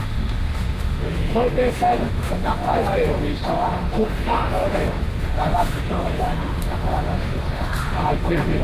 竹東客家戲曲公園, 新竹縣竹東鎮 - Talking voice of the elderly
Talking voice of the elderly, Hakka language, Aboriginal language